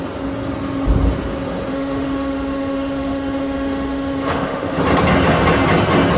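Plate bending roll machine pre-bending a 20 mm steel plate: the machine's motor hums steadily, with a low thump about a second in. From about four and a half seconds the rolls turn and draw the plate through, giving a louder, rough noise full of small clicks until near the end.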